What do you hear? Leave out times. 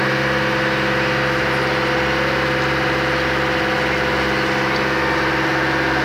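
A tour boat's engine running steadily, a constant even hum over a steady rush of water.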